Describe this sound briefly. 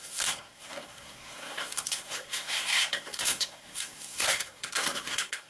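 Irregular sharp taps, clinks and knocks of tools and cans being handled on a sheet-metal pontoon top, with short bits of scraping in between.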